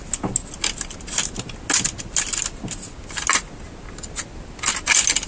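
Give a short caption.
Plastic clicking and clattering from a dragon lollipop-holder toy being handled: its jointed plastic arms swing and knock, and its hinged head is opened and snapped shut.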